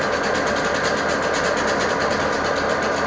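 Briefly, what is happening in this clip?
Diesel-electric locomotives idling steadily while stopped, an even engine hum with steady tones that does not change.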